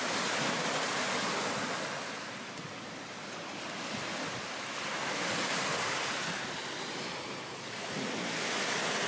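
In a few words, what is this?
sea waves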